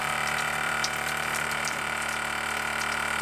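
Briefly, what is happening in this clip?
Small electric water pump running steadily with an even hum, feeding the shower, over the hiss and splash of shower water.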